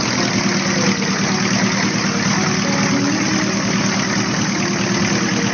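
Engine of a light Wallis autogyro, started by hand-swinging its wooden propeller, catching right at the start and then running steadily with the propeller spinning.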